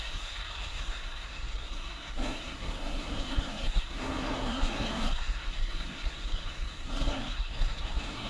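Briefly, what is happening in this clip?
Honda CR125 two-stroke single-cylinder dirt bike engine under riding load, its pitch sweeping up and dropping back again and again as the throttle is worked, over a steady low wind rumble on the helmet-mounted microphone.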